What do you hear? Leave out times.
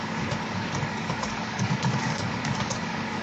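Computer keyboard typing, faint keystrokes coming in irregular bursts with short pauses between, over a steady low hum.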